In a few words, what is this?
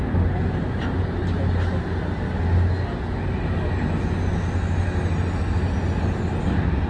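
truck engine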